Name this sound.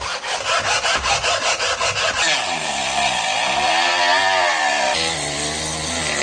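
hacksaw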